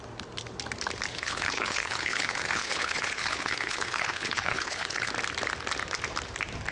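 Audience applauding after a sung piece: scattered hand claps that build into a steady round about half a second in and die away near the end.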